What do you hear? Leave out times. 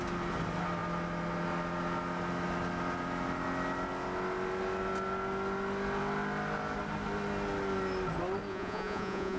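Ferrari 430 GT3's V8 heard from inside the cockpit at race pace. The note falls as the car slows into a corner.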